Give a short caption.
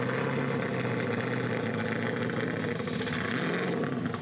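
LS V8 engine in a Nissan 240SX (S13) running at low revs under light throttle, its pitch rising and falling with small blips, while the car creeps forward.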